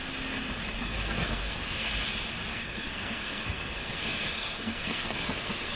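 Steady hiss of water rushing and spraying past the hull of an ocean racing yacht sailing at speed, with some wind.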